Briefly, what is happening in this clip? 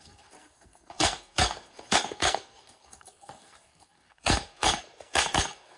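Tanfoglio pistol fired in quick strings of two to four shots.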